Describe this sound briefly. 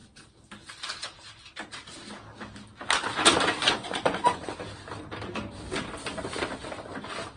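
Handling noise.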